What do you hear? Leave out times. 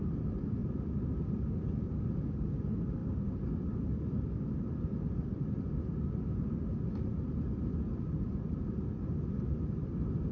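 Steady low rumble of an Airbus A321-231's IAE V2500 engines heard inside the passenger cabin, with faint steady whining tones above it.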